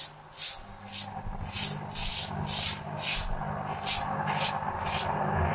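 Double-edge safety razor with a Gillette 7 O'Clock blade scraping through lathered, fairly long beard stubble in short quick strokes, about two a second, each a faint rasp.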